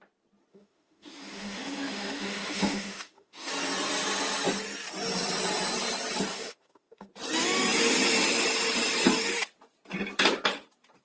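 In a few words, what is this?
cordless drill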